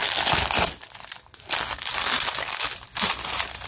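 Clear cellophane bag with shredded plastic filler crinkling as it is handled, in two bouts with a short lull about a second in.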